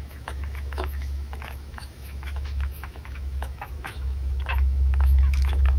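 Three-day-old dachshund puppies nursing: faint, irregular wet smacking and clicking of suckling. Under it a low hum grows louder from about halfway through.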